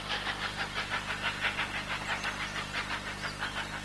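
Steam locomotive exhaust beats, a steady chuffing of about five beats a second that slowly fades as the train pulls away.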